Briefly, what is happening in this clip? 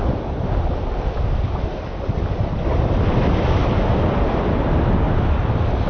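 Sea waves surging and washing against concrete breakwater blocks, rising and falling with each wave, with steady wind buffeting the microphone.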